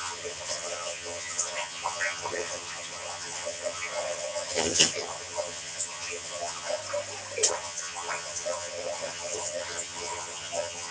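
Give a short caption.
Aquarium water bubbling and splashing at the surface from the tank's circulation, over a steady low hum. A few light clicks.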